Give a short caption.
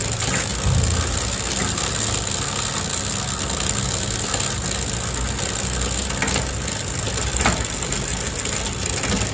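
Bicycle drivetrain running: the chain whirs over a 6-speed freewheel and through a Shimano Tourney rear derailleur as the rear wheel spins, with a few sharp clicks along the way.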